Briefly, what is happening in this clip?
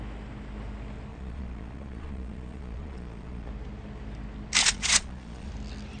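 Fishing boat's engine idling with a steady low hum.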